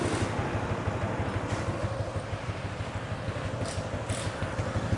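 Yamaha Exciter 135's single-cylinder engine idling steadily through its original exhaust, with an even beat. The engine is freshly rebuilt back to stock spec with its fuel injection retuned, and it runs smoothly.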